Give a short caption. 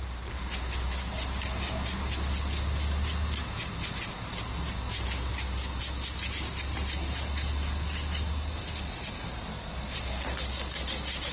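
Paintbrush scrubbing and dabbing a watery black acrylic wash onto cast model rocks: a run of quick scratchy ticks.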